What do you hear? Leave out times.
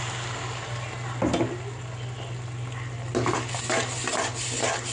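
Spice masala sizzling in a pan as a thick cashew and yogurt paste goes in.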